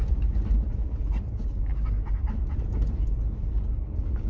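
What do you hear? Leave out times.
Inside the cab of an off-road vehicle driving over a rough dirt and snow trail: a steady low rumble of engine and tyres, with scattered irregular rattles and knocks from the bumps.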